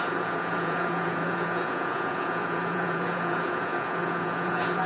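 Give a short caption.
Toronto Rocket subway train's onboard equipment humming steadily in the tunnel.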